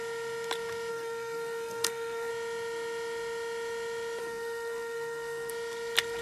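A few light clicks and taps from handling wires against a plastic battery case, over a steady electrical hum that has a clear pitch. The loudest click comes near the end.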